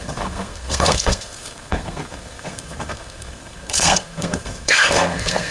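Hard plastic parts of a Transformers Kingdom Inferno action figure clicking and rattling as the figure is handled mid-transformation, its fists being flipped around. A handful of scattered clicks, the loudest about four seconds in.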